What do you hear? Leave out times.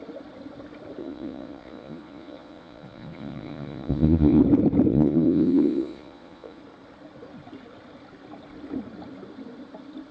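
Scuba diver breathing through a regulator underwater.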